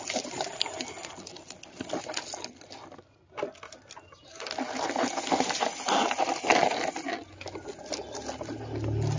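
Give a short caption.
Plastic toy trucks pushed by hand, their wheels rolling and rattling over a plastic sheet and gravel in stretches with short pauses between.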